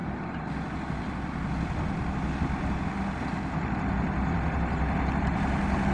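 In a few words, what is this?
motor grader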